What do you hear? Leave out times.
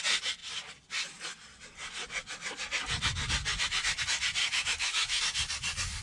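A bare hacksaw blade, held in the hand, sawing back and forth through cured expanding filler foam in fast, even strokes, giving a rasping scrape. The cutting breaks off briefly a few times and starts again.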